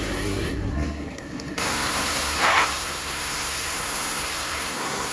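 Hot-water pressure washer spraying a car's engine bay: a steady hiss of the water jet, which drops away briefly about half a second in and comes back at full strength.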